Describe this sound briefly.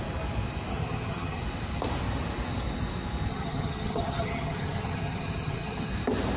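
Honour guards' boots striking a stone floor in a slow ceremonial march step.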